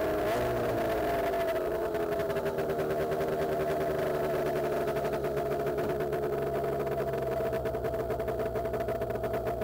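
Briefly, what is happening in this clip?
Arctic Cat ZR 600 snowmobile's two-stroke twin running loud just after a cold start.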